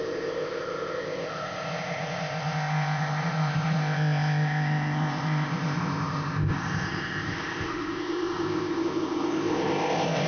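Petrol-engined radio-controlled scale Bell 212 helicopter flying low: a steady engine and rotor drone with a single thump about six and a half seconds in. It grows louder and windier as the helicopter passes close near the end.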